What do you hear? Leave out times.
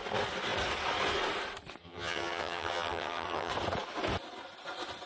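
A plastic sled loaded with firewood dragged over snow: a steady scraping hiss.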